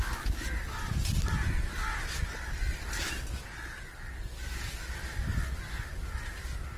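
Crows cawing over and over in the background, with the rustle and footfalls of someone pushing through brush.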